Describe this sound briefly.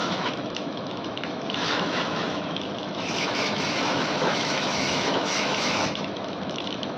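Water jet from a spray gun hitting a split AC outdoor unit, a steady hiss that swells and eases as the jet is moved across the unit.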